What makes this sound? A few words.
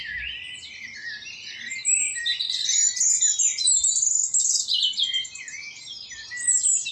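songbird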